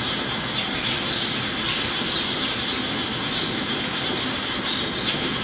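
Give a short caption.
CNC slotting machine running.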